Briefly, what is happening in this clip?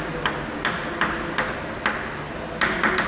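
Chalk tapping and clicking against a blackboard as words are written.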